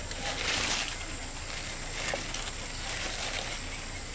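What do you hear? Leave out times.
Rural outdoor ambience.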